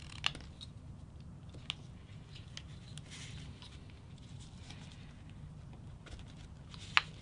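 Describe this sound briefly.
Whittling knife cutting into a small wooden blank, giving sharp clicks and snaps as the blade bites and chips break away.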